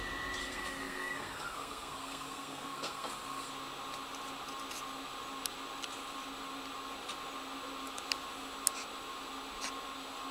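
Electric tram heard from inside, coming to a stop: a high traction-motor whine falls in pitch and dies away about one and a half seconds in, and the running rumble drops. The standing tram then gives a steady electrical hum, with a few sharp clicks.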